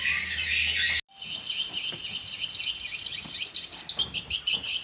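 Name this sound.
swiftlet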